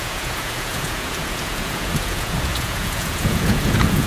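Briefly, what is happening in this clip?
Steady rain falling.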